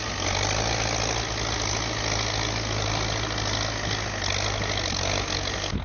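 Belarus 825 (MTZ) tractor's diesel engine running steadily as it pulls a disc plough through the field: a steady low engine hum under a dense rushing noise. About five and a half seconds in, the sound drops abruptly and turns fainter and duller.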